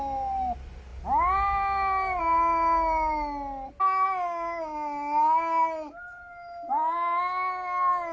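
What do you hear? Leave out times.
Domestic cats in a standoff, caterwauling.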